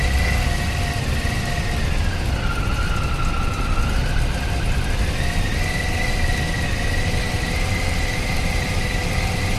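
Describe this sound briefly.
Motorcycle engine running steadily at cruising speed.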